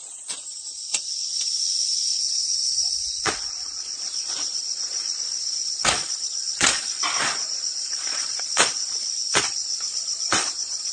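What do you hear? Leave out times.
Insects droning steadily in a high band.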